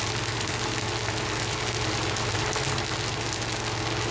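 Oil sizzling in a small steel tempering ladle over a gas flame, with mustard seeds, cumin and urad dal crackling steadily in it as the tempering fries. A steady low hum runs underneath.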